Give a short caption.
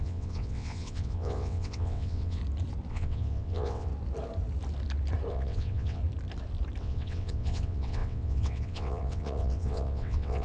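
A pit bull–German shepherd mix dog chewing raw meat on the bone close up: wet biting and chewing with sharp crunches.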